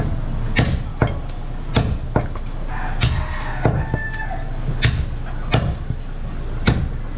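Heavy butcher's knife chopping a goat leg into pieces on a wooden log chopping block: about ten sharp, irregular chops, roughly one every half second to second.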